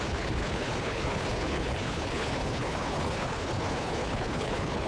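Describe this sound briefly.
RS-25 liquid-hydrogen/liquid-oxygen rocket engine firing at steady thrust during a ground test: a loud, unbroken rush of noise that holds level throughout.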